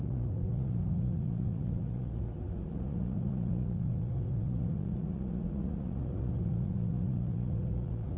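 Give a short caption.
Cessna 310's twin piston engines and propellers droning steadily in the cabin on final approach. The drone swells and fades in a slow regular beat, as the two engines turn at slightly different speeds.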